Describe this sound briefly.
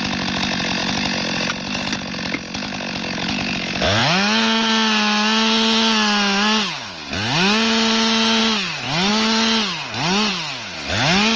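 Stihl MS 462 C two-stroke chainsaw cutting a log into rounds, run at full throttle in long pulls with brief drops in pitch.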